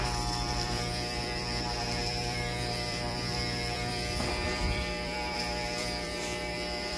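Corded electric hair clippers with a plastic guard running with a steady electric hum while trimming hair.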